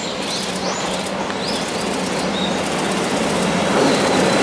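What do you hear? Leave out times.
Freight train of two EF64 electric locomotives and tank wagons running slowly into a station siding: the wheels squeal in wavering high tones as they take the curve through the points.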